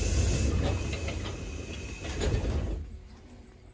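Rumble and hiss of a JNR 205 series electric train heard from inside the passenger car. It drops away sharply about three seconds in.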